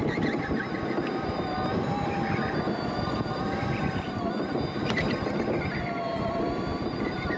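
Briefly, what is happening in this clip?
Electric go-kart motor whining, its pitch rising and falling with speed, over dense tyre and rushing noise.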